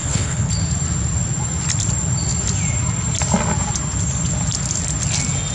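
Outdoor ambience: a steady low rumble and a constant thin high whine, with scattered soft clicks and crackles and a few short high chirps that dip in pitch.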